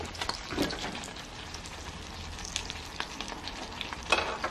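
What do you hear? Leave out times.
Meat frying in a cast-iron skillet on a compact gas burner, a steady sizzle with fine crackling. A few short, louder bursts break through.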